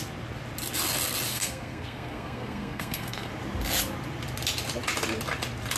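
Crinkling, rustling and tearing of the thin plastic wrapping as LOL Surprise balls are peeled open layer by layer by hand, in repeated short bursts that come thickest near the start and again toward the end.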